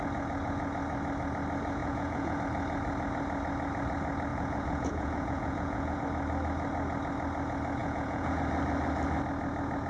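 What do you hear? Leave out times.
Heavy diesel engine idling steadily.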